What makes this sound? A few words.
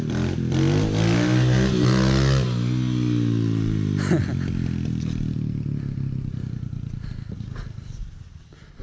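dirt bike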